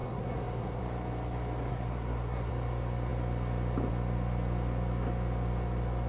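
Steady low electrical hum with hiss from an old videotape recording. There is a faint soft rustle about three and a half seconds in.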